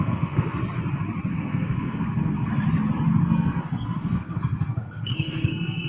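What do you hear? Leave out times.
Motorcycle engine running while riding through city traffic, with road and wind noise, starting after a brief silence.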